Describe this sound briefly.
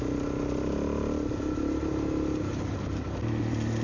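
Motorcycle engine running under way.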